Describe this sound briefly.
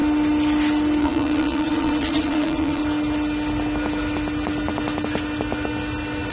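MF77 metro train running through a tunnel, heard from inside the car: a steady rumble of running noise with a single held whine.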